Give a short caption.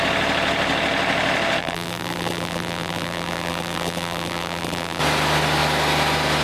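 Wood-Mizer LT40 Wide portable band sawmill running steadily, its engine under load as the band blade saws through a log.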